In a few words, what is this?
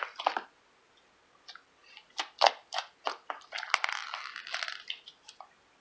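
slime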